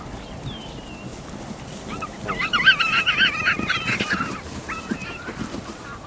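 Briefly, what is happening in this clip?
A zebra calling.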